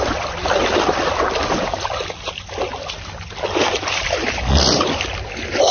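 Water sloshing and splashing, with two louder splashes about four and a half and five and a half seconds in.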